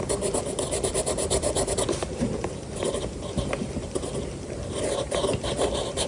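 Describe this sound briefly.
Pencil scratching faintly on notebook paper in quick short strokes, in two spells of sketching with a pause between them.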